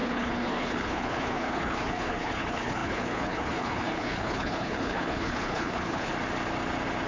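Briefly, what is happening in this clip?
M.A.N. 19.463 tractor unit's diesel engine idling steadily, a little louder as the exhaust silencer outlet comes close.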